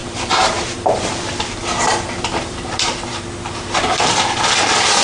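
Handling of a small cardboard blind box and its packaging, with scattered sharp clicks and taps as small vinyl toy figures are handled and set down on the table. A denser crinkling rustle of packaging comes near the end.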